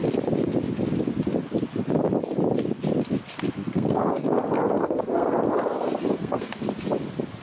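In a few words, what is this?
horse hooves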